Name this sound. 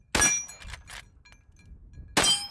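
rifle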